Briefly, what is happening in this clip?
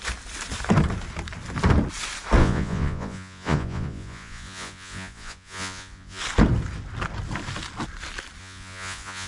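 Heavy red oak rounds being heaved into a pickup truck bed, landing with repeated dull thuds and knocks, between stretches of footsteps and rustling in dry leaves.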